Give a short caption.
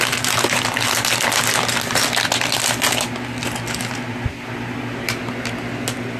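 A clear plastic bag of small plastic building bricks crinkling while pieces are rummaged through and clatter against each other.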